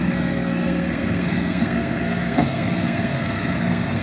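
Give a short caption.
Hitachi Zaxis 210F excavator's diesel engine running steadily as it digs and swings.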